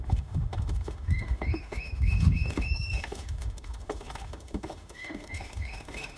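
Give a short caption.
Pekin ducklings feeding in a metal bowl, their bills clicking and pecking at feed.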